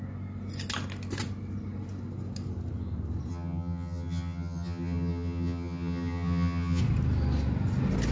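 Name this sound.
handling noise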